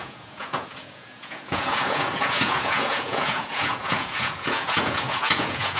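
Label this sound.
metal roofing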